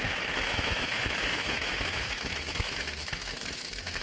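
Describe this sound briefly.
King Star ground fountain firework spraying sparks with a loud steady hiss.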